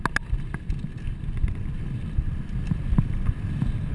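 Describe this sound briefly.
Trek Fuel EX full-suspension mountain bike running fast down dry dirt singletrack: tyre rumble and wind buffeting on the microphone, with frequent sharp rattles and clanks from the bike over bumps.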